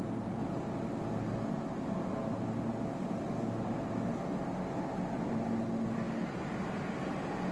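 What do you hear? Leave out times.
Doosan Puma MX2500 CNC turn-mill centre running with a steady machine hum. Stretches of hiss come and go.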